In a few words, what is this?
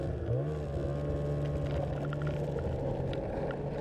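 snowmobile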